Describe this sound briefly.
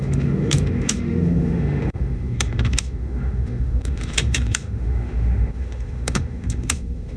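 Small, irregular clicks and taps of a repair tool on an opened iPhone's board, shields and flex-cable connectors as they are pried and unclipped, with a faint steady hum underneath.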